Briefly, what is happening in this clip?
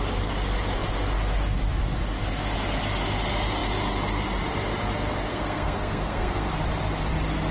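London Midland Class 172 Turbostar diesel multiple unit pulling out of the platform, its underfloor diesel engines running under power with the wheels rumbling on the rails.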